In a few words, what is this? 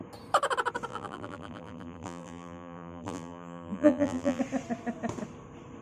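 laughter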